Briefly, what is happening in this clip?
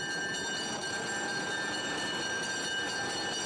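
Diesel switcher locomotive running past close by, with a high, shrill squeal from its wheels on the curved track.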